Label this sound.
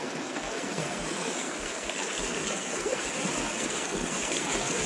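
river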